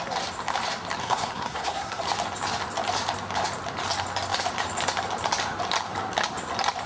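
Hooves of several carriage horses clip-clopping on a tarmac road, many quick, overlapping, irregular strikes as a horse-drawn hearse and carriage pass.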